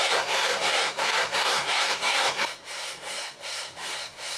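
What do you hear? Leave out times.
A small-engine valve being hand-lapped into its seat with a lapping stick: gritty grinding in short bursts with a ringing tone, the lapping compound cutting the valve seat. Later.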